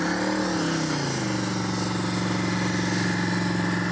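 Car engine held at high revs during a burnout, the rear tyres spinning and smoking. Its pitch swings up and down over the first second and a half, then holds steady and loud.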